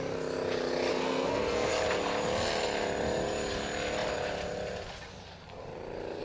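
Formula Offroad buggy's engine running flat out at high revs as it claws up a steep dirt slope. The revs hold for about five seconds, drop off, then pick up again near the end.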